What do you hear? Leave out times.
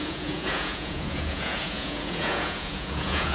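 Truck-mounted carpet-cleaning wand drawn over carpet, spraying hot water and sucking it back up: a loud steady hiss with a low hum underneath.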